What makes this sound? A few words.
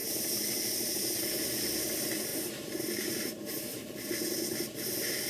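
model steam engine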